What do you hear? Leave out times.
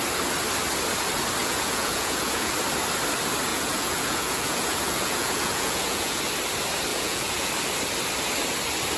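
Shallow stream rushing over rocks, a steady, even splashing of whitewater.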